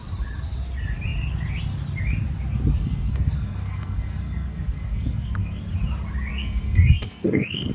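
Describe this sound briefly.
Small birds chirping, a long run of short rising calls, over a low steady rumble.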